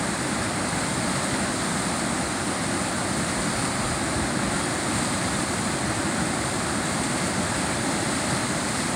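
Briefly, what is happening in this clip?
Steady rush of whitewater from a river standing wave, loud and unbroken.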